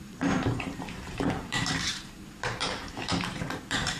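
Spoon stirring a thick hung-curd and cream-cheese mixture in a glass bowl, knocking and scraping against the glass several times, about once a second.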